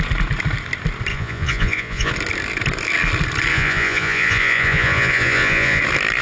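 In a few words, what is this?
motorcycle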